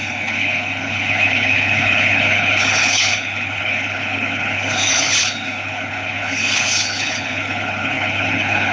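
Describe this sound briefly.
Stainless-steel chicken cutting machine running with a steady motor hum and blade whine.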